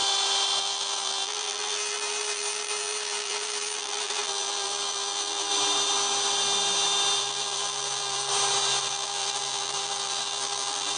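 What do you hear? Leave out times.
Hand router used as a CNC spindle running at speed, its bit cutting a circular groove into a wooden board, with a high steady whine. Beneath it the Nema 23 stepper motors give a lower whine that rises and falls in pitch as the axes trace the circle.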